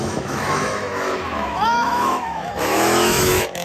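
Car engines revving and accelerating hard past the roadside, the pitch sweeping up and down. The loudest burst comes about three seconds in and cuts off abruptly.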